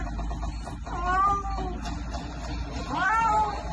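Cat calls during a face-off between a serval and a house cat: two drawn-out meows, one about a second in and another about three seconds in, after the tail of a call at the start.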